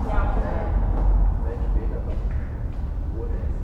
Husemannstraße, Berlin, Germany - Night, spring, conversation
Sidestreet, Berlin, three people conversation, doors slammed, quiet night
Deutschland